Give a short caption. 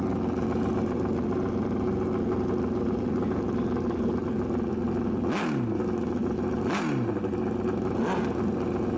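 Drag-racing motorcycle engines idling loudly and steadily at the starting line.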